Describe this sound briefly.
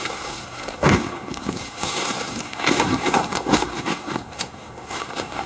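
Bare hands digging and scraping in loose soil, rustling dry leaves and twigs.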